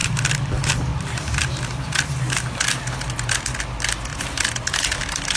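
A plastic 3x3 Rubik's cube being turned by hand: a run of irregular clicks and clacks as its layers rotate, with one sharper click about four and a half seconds in.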